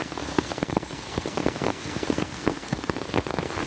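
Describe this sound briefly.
Heavy rain falling steadily, a dense hiss thick with close drop hits.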